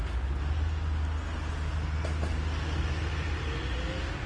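Steady low rumble of road traffic, a motor vehicle running nearby.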